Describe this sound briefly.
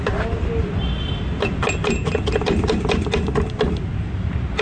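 Kitchen knife chopping a green capsicum on a wooden chopping board.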